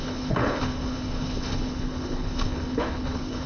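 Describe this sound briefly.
Scattered knocks and clicks of household things being picked up, moved and set down.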